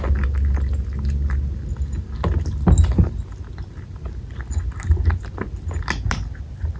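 Kittens eating from ceramic food bowls: faint, irregular chewing with scattered small clicks, a little louder about two and a half seconds in and again around five and a half seconds in.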